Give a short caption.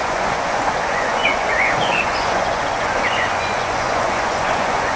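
Steady rush of a flowing stream.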